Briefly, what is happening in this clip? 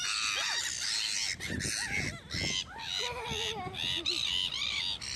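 A flock of black-headed gulls calling over and over, harsh squawks overlapping one another without pause, with sharp wing flaps as gulls and pigeons crowd in to feed.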